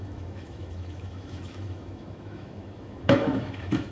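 Water poured from a plastic measuring jug into a stainless steel saucepan of grated beetroot, a steady pour. About three seconds in, a brief loud clatter.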